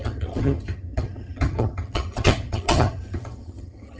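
A run of irregular knocks and clunks, the loudest a little over halfway through, as a garbage disposal and its drain fittings are handled inside a sink base cabinet.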